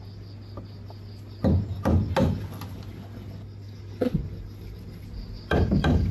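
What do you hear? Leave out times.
A short hand blade chopping and notching a green bamboo pole: a few separate sharp knocks.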